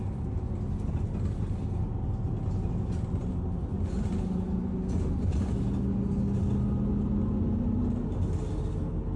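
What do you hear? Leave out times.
Bus engine and road noise heard inside the cabin: a steady low rumble with an engine drone that shifts in pitch now and then.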